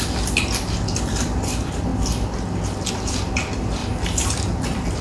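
People eating a meal: many faint, irregular clicks and smacks of chewing and utensils, over a steady low hum.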